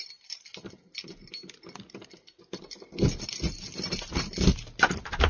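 Plastic clothes hangers clinking and rattling while hanging shirts rustle close to the microphone, with low knocks and handling thumps getting louder about halfway through.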